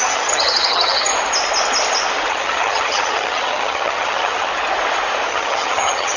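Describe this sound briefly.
River water flowing.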